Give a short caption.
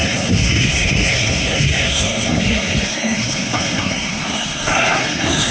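Outdoor background noise: a steady hiss with uneven low rumbles and a couple of faint clicks.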